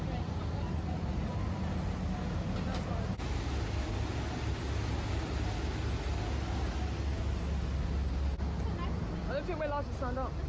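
Engines of a Thames river-bus catamaran running steadily under way, a low hum under the rushing noise of its churning wake. A voice speaks briefly near the end.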